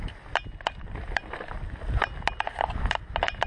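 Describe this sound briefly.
Mountain bike rattling over a rough dirt trail, ridden from the rider's viewpoint: a dense, irregular run of clicks and knocks from the bike, over a low rumble that swells and fades.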